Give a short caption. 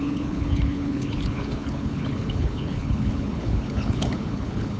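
A stick poking and stirring a shallow puddle of muddy water, breaking up a crust of wet dirt: soft, scattered clicks and splashes over a steady low background noise.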